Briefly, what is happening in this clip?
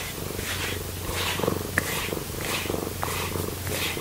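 Domestic cat purring quietly and steadily while its fur is groomed with a rubber brush.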